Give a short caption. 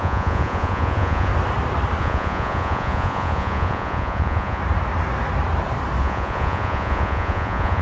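Steady expressway traffic noise mixed with a CTA 'L' rapid-transit train rolling slowly in along the rails toward the platform, growing slightly louder as it nears.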